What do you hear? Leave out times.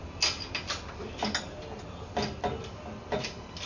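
Sharp metallic clicks and clinks at uneven intervals, about ten of them, from the lifting gear and the hanging Toyota 3.0 engine as it is lowered.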